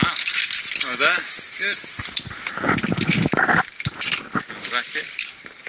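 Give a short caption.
Zip line trolley pulleys running along the steel cable at speed: a loud steady whizz with a high whine, and lower tones that fall in pitch as the rider slows.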